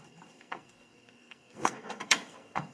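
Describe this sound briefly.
A 150cc dirt-bike engine is kicked over repeatedly on its kickstarter with the spark plug out and grounded on the cylinder head, a check for spark.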